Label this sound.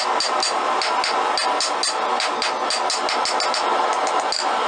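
hammer on anvil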